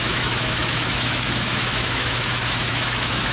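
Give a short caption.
A steady, even hiss with a low steady hum underneath, unchanging throughout.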